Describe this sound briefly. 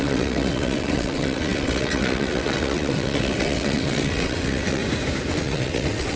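Empty railroad flatcars of a freight train rolling past close by: a steady rumble of steel wheels on the rails.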